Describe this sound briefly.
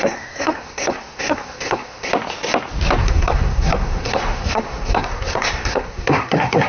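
Knife chopping red onion on a wooden cutting board, each cut a sharp knock of the blade on the wood.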